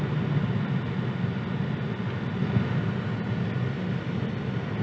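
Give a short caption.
Steady low hum of a car heard from inside its cabin.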